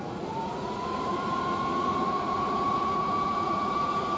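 Portable electric PCP air compressor running while charging an air rifle. Its high motor whine rises in pitch over the first second, then holds nearly steady and grows a little louder.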